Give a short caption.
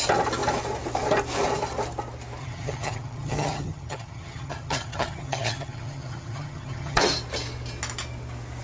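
Lit charcoal briquettes poured from a chimney starter, clattering and clinking into a Lodge Sportsman's Grill's cast-iron firebox.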